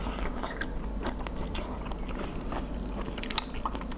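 Close-miked sucking and slurping of meat out of a shell held to the lips, with wet mouth clicks and smacks throughout and two longer hissing sucks, one at the start and one about two and a half seconds in.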